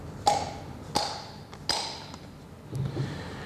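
Three sharp metal knocks, each ringing briefly. They come from driving a bearing home into the steel barrel of a Heiniger shearing handpiece with the bearing tool.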